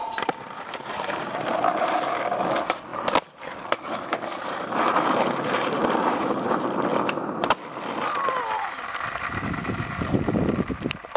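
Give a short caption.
Skateboard wheels rolling over rough concrete, with several sharp clacks of the board snapping and landing.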